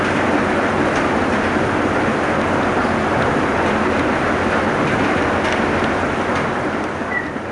대한민국 서울특별시 서초구 반포4동 고속터미널 4층 - Seoul Express Bus Terminal, 4F, Old Escalator
Seoul Express Bus Terminal, 4F, old escalator making low clanging noise with no passenger around.
서울 고속버스터미널 경부선 4층, 오래된 에스컬레이터 소음
9 September 2019, 17:21